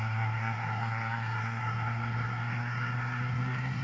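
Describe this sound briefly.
Suzuki SV 650's V-twin engine heard from on board while racing.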